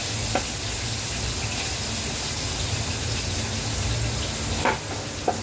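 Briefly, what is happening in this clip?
Kitchen knife chopping a red onion on a plastic cutting board.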